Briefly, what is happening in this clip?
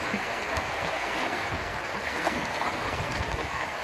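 Small sea waves washing steadily among boulders and onto a stony beach.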